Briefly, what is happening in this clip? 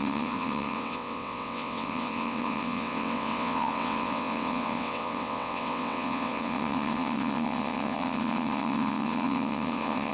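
Underwater sound of scuba breathing through a regulator: a steady low rumble of exhaled bubbles that swells and fades, with three short hissing inhalations through the demand valve.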